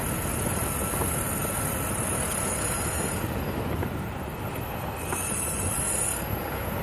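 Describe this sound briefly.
Electric skateboard with hub motors and urethane wheel sleeves rolling fast on asphalt: a steady road rumble with a thin high electric whine that comes and goes.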